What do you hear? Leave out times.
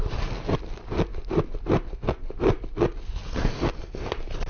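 Close-miked chewing and crunching of soft freezer frost ice, a dense run of fine crackles.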